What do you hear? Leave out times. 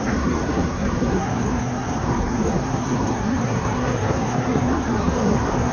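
An insect chirping.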